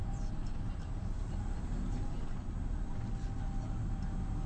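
Bus engine and road noise heard from inside the moving bus: a steady low rumble with a few faint clicks.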